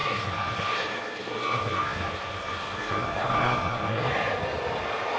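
Military turbine helicopter flying overhead: a steady high engine whine over uneven low rotor noise.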